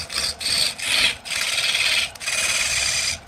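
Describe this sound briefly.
A turning tool cutting a spinning cedar blank on a wood lathe: a continuous rough shaving scrape, broken by many short breaks as the cut is interrupted.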